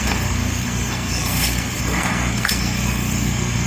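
Portable generator running with a steady low hum. A single sharp clink comes about two and a half seconds in, as the wheel is worked onto the hub.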